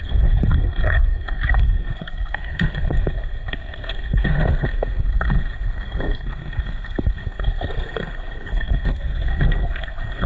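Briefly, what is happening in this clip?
Water gurgling and sloshing, heard muffled and heavy in the low end, with many scattered knocks and thumps.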